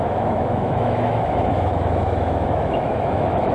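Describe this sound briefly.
Kawasaki Versys motorcycle riding slowly through heavy traffic, its engine running under a steady rush of road noise, heard from a mic on the bike.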